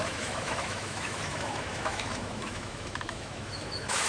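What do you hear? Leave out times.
Floodwater flowing across a lane.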